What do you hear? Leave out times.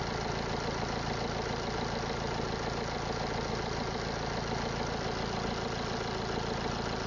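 BMW N47 four-cylinder diesel engine idling steadily, heard close up in the engine bay. The engine shakes the car at tick over with no fault codes stored, and the mechanic suspects a misfire or the flywheel.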